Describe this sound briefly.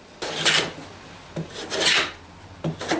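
Metal bench plane cutting shavings from a wooden board: a run of push strokes, each a short rasping swish.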